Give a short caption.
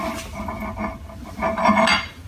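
Aluminium mold plate being slid and knocked against the metal base of a manual frame laminating machine. Several metallic clinks and knocks with scraping and ringing between them.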